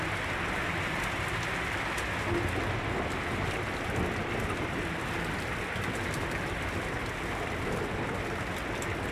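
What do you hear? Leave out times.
Heavy rain falling in a steady rush, with cars splashing through deep floodwater on the road.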